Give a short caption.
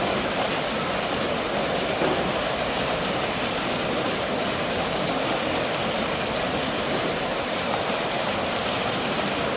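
Foamy waterfall: water pouring and splashing down in a steady, unbroken rush.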